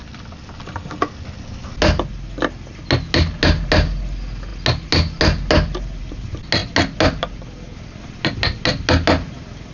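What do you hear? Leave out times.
Wooden mallet striking a wood chisel, chopping out a slot in a timber beam.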